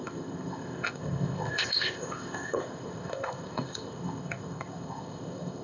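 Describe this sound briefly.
Light metallic clinks and taps of steel gears and shafts being handled and seated into an Ape auto-rickshaw gearbox casing.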